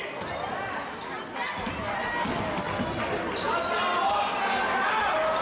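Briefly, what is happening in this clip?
Basketball game sounds in a gymnasium: a ball dribbling on the hardwood court and sneakers squeaking, over steady spectator chatter echoing in the hall.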